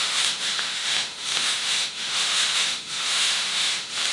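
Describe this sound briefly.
Fried rice stir-frying in a Vitacraft 24 cm iron wok pan.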